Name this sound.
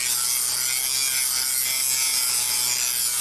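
angle grinder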